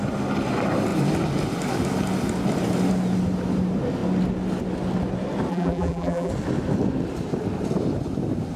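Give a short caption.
Jet ski engines running at speed, a steady drone with wind buffeting the microphone.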